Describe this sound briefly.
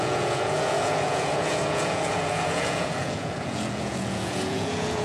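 Several wingless sprint cars' V8 engines racing on a dirt oval.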